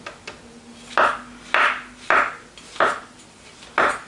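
Chef's knife slicing button mushrooms on a wooden cutting board: five sharp cuts at uneven intervals, each trailing a short crunch, after two faint taps.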